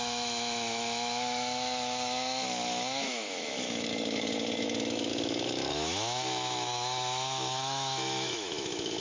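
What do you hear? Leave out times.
A two-stroke chainsaw runs at full throttle while limbing a felled tree. Its engine note drops each time the chain bites into a branch or the trunk and climbs again between cuts: four cuts.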